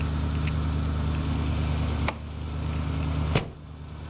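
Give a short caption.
1978 Dodge van's 318 V8 engine running at a steady idle, a low even exhaust note.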